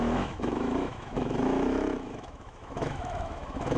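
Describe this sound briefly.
KTM 690 Enduro's single-cylinder engine pulling hard up a steep sandy hill climb.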